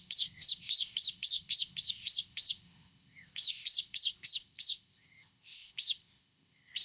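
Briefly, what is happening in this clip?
Bar-winged prinia (ciblek) singing persistently.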